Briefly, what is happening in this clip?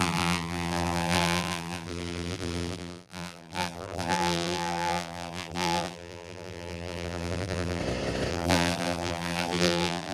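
Small-engine hedge trimmer running and revving up and down in spells as it cuts down daylily foliage, dropping out briefly a few times.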